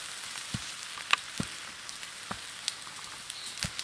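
Grass fire set by a burning ampulomet incendiary charge, crackling: irregular sharp pops and snaps, a few a second, over a steady hiss.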